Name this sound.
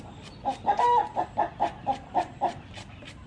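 chicken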